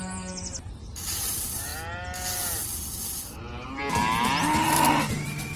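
Cattle mooing: about three long calls, each rising and then falling in pitch.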